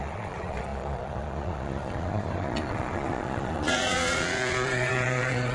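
Lorry engines and road traffic running steadily, then a truck's air horn sounds about three and a half seconds in and is held for about two and a half seconds.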